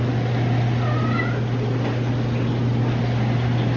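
Domestic cat giving one short meow about a second in, over a steady low hum.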